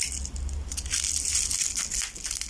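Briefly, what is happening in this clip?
Clear plastic wrapper crinkling and crackling as a new key is unwrapped by hand.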